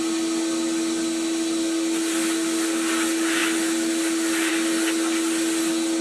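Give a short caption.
Abrasive blast cabinet stripping old paint from a pressed-steel toy car body. A steady droning hum runs under an air-blast hiss that cuts in and out several times.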